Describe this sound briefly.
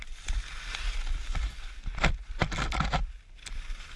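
Skis scraping and hissing over packed snow on a downhill run, with wind rumbling on the camera microphone. The noise surges and drops again and again, with brief lulls.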